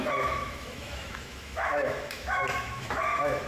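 Goats bleating, about four short calls: one at the start and three close together in the second half.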